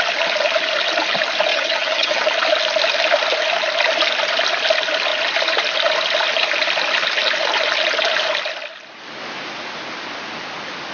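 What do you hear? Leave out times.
Mountain stream running steadily, heard in three separate shots.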